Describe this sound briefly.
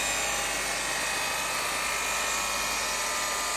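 10 1/4-inch Makita circular saw running steadily under load as it is pushed slowly through an 8x14 timber along the tenon shoulder line, blade cutting wood with a continuous motor whine. This is the first, finished shoulder cut, taken to half the timber's depth.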